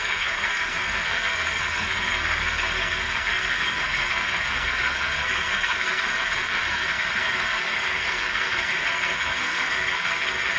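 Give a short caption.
Milling machine running, its spiral-fluted end mill taking a steady, continuous cut along the steady rest's base as the table feeds slowly. The cut is quiet, an even whirring hiss with no chatter or change in pitch.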